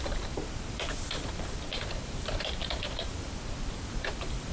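Typing on a computer keyboard: about a dozen irregular keystroke clicks, most bunched between one and three seconds in and a few more near the end, over a low steady hum.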